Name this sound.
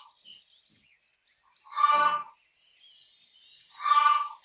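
rooster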